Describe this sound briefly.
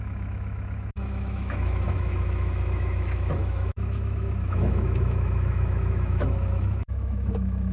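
JCB 3DX backhoe loader's four-cylinder diesel engine running, its pitch and loudness shifting several times as the machine works.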